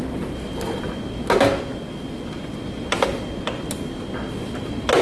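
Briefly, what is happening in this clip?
Sharp clicks and knocks of hard plastic as a hand works the cab door of a Bruder Scania toy truck, in about four short groups.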